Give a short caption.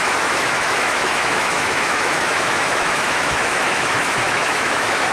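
Audience applauding steadily.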